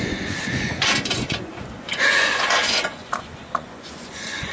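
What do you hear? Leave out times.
Metal clinking and jingling of a Siberian husky's collar tags and leash clip as the dog moves about, in scattered clicks with a couple of longer rattling stretches.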